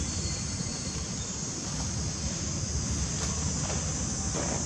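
Steady high-pitched drone of insects in the trees, with a few faint rustles and ticks of dry leaves near the end as monkeys move over the leaf litter.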